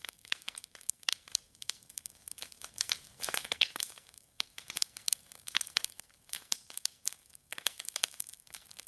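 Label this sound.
wind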